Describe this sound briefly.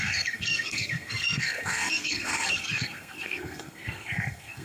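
Nilgai (blue bull antelope) calling.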